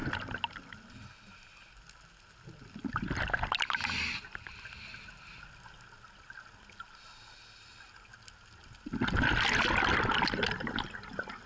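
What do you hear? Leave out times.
Scuba diver's exhaled breath bubbling out of the regulator, heard underwater.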